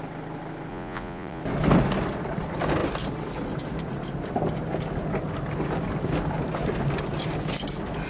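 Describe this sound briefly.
Mitsubishi Montero 4x4 engine running steadily, heard from inside the cab.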